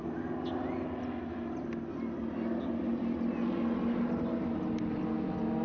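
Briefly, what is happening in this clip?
Propeller aircraft engines droning overhead as two North American AT-6D Texans, each with a nine-cylinder radial engine, climb in formation alongside an Extra 300 aerobatic plane.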